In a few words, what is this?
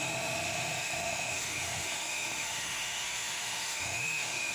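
hand mixer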